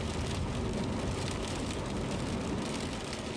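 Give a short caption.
Car interior while driving in rain: steady low road and tyre noise on wet pavement, with raindrops ticking on the windscreen and body.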